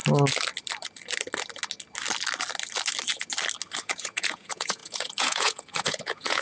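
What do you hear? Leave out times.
Wrapper of a football trading-card pack being torn and crinkled open in a long run of short rips and crackles.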